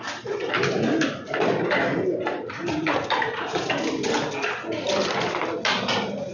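Backgammon checkers clacking onto the board and dice rolling, a handful of sharp clicks at irregular intervals, over a continuous indistinct murmur of background sound.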